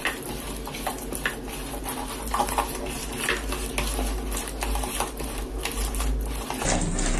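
A bare hand mixing thick, wet masala batter in a bowl: squelching strokes with irregular light clicks and taps against the bowl.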